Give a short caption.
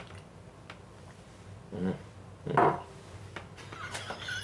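A man's short vocal noises after a sip of harsh whiskey.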